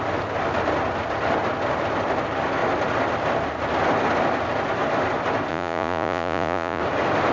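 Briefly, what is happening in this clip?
Rain falling on a vehicle's windshield and roof, heard from inside the cab as a steady dense patter.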